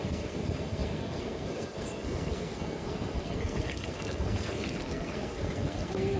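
Water sloshing and trickling as hands rinse food in shallow river water, a steady soft splashing with no sharp strokes.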